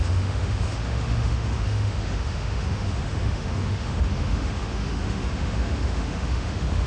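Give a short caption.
Shallow river water running steadily over a stony riffle, with a low rumble underneath.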